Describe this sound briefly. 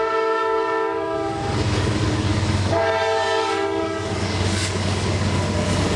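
Norfolk Southern GE Dash 9-40CW diesel locomotive blowing its multi-note horn in a series of blasts.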